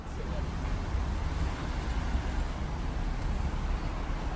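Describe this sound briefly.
City street traffic noise.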